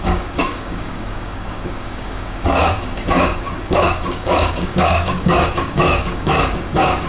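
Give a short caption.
Large dressmaker's shears cutting through fabric on a table.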